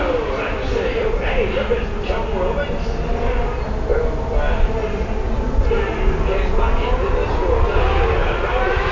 Jacksons Ln, Scarborough, UK - olivers mount road racing ... 2021 ...
bob smith spring cup ... 600cc group A and B qualifying ... dpa 4060s to MixPre3 ...